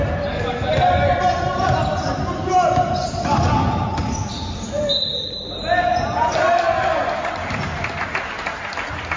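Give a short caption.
A basketball being dribbled and bounced on a wooden court during play, repeated thuds echoing in a large sports hall, with players' voices calling out over them.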